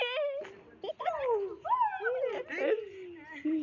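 A person's voice singing a wordless tune, in long notes that slide up and down in pitch, with a wavering note at the start.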